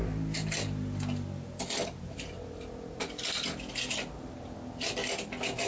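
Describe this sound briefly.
Small hard objects clinking and clattering in irregular bursts: die-cast toy cars being rummaged through and gathered.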